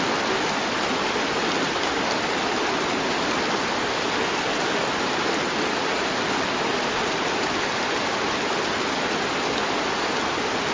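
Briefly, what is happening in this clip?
Heavy tropical rain falling steadily: a dense, even hiss that holds without let-up.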